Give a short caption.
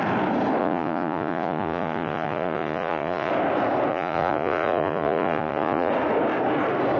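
Jet engine noise from an F-35 fighter's single Pratt & Whitney F135 turbofan, loud and steady, as the jet climbs away after takeoff and turns overhead.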